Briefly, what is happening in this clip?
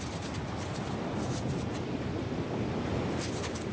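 Beach ambience: an even rushing noise with many irregular sharp clicks, scratches and rustles, the sound of wading birds pecking and scraping at sand.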